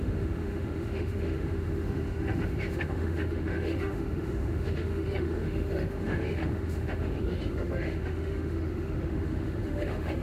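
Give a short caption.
Steady road and engine noise inside the cabin of a minivan travelling at highway speed, a constant low drone.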